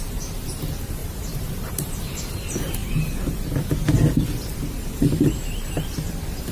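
Hands working galvanized wire around an orchid's roots on a small wooden mount: soft rustling and handling with a few light knocks, the loudest about four seconds in, and a sharp click about one and a half seconds in.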